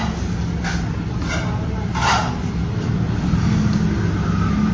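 Road traffic going past: a steady low rumble of engines, with a few short, sharper sounds over it, the loudest about two seconds in.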